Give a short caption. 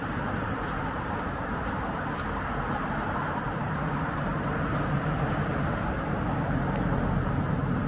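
Steady road traffic noise: cars running along the street below, heard as an even wash of sound.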